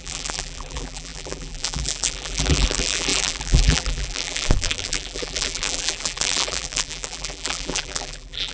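Footsteps crunching and rustling through dry grass and undergrowth, with irregular crackling of twigs and leaves and a single sharp thump about four and a half seconds in.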